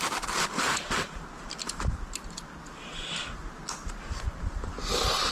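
Gloved hands working blue plastic maple sap tubing with an orange-handled hand tool: faint scrapes and rustles with scattered sharp clicks, one click standing out about three and a half seconds in and a brief rustle near the end.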